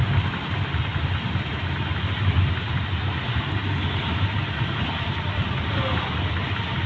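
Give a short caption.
Steady cabin noise of a car at motorway speed: a low engine and road rumble with tyre noise, unbroken.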